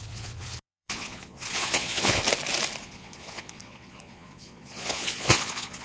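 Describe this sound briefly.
Plastic wrapping on a pack of paper air fryer liners crinkling under a hand.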